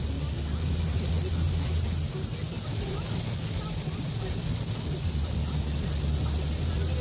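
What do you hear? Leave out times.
Steady road noise heard inside a Dodge Charger driving through heavy rain: a low rumble of the car at speed under a constant hiss of tyres on the flooded road and rain on the windscreen.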